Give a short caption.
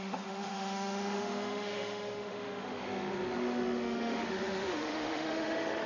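Engines of cars and a sport motorcycle accelerating hard side by side in a roll race, heard from inside one of the cars.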